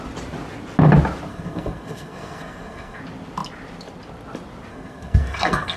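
A single thump about half a second in, then near the end a low thud and a run of splashing as a rubber-gloved hand plunges into and swishes water in a plastic basin.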